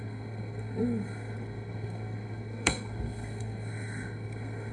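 A metal fork knocks once, sharply, against a ceramic dinner plate about three seconds in, over a steady low hum. A brief hummed voice sound comes about a second in.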